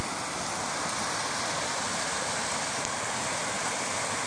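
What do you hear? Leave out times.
Small bush creek rushing steadily over logs and rocks in little cascades.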